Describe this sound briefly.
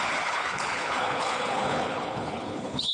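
Basketball game sounds in a large hall: players' voices and a bouncing ball.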